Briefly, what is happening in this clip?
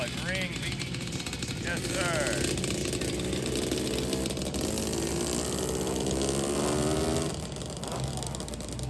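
A racing vehicle's engine revving hard down a dirt track, its pitch climbing and shifting.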